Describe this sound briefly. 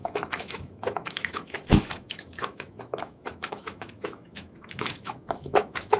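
Close-up eating sounds of a spicy sauced seafood platter: a dense, rapid run of clicks and crackles as sauce-covered seafood is pulled apart and handled.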